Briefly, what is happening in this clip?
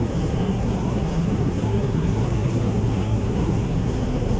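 Steady machinery noise of a ship's engine room, a constant low drone that holds one level throughout.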